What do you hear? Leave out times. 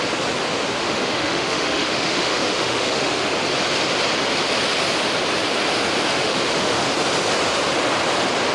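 Rough sea surf breaking on a sandy beach: a continuous wash of waves that swells and eases slowly in level.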